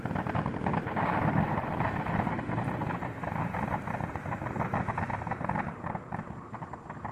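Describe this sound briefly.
Winda 'Dancing with Ghosts' firework fountain burning.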